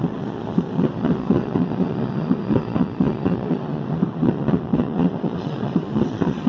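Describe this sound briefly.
CPTM Série 9500 electric multiple-unit train pulling out and passing close by, its wheels clicking over the rail joints, the clicks growing louder and closer together as it gathers speed.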